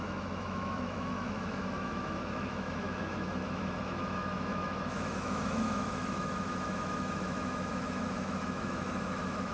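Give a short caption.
MÁV class 448 (M44) diesel-electric shunting locomotive running while it moves a rake of passenger coaches slowly through the station.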